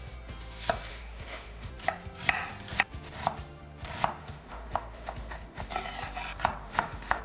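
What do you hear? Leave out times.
Chef's knife dicing a peeled onion on a wooden cutting board.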